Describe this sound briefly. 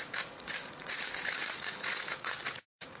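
3x3 speed cube turned rapidly from memory in a blindfolded solve: a dense stream of quick plastic clicks and clacks as the layers snap round, in louder and quieter spurts.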